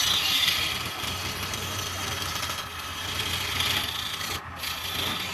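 Gouge cutting a spinning wooden blank on a lathe: a continuous scraping hiss of wood being peeled off, over a steady low hum. The cutting sound drops out for a moment about four and a half seconds in.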